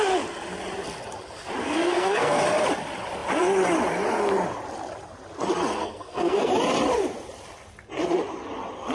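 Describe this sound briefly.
RC speedboat's TP4070 brushless motor whining as the boat runs across the water, its pitch rising and falling with the throttle in repeated bursts, with short drops where the throttle comes off.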